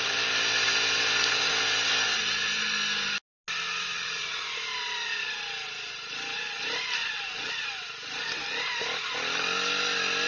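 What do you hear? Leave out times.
Mash Fifty's 50 cc four-stroke single-cylinder engine heard from the rider's seat while riding.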